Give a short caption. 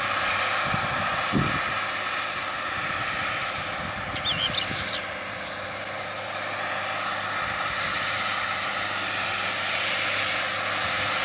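John Deere 3650 tractor's diesel engine working hard under heavy load, pulling a cultivator through clay soil.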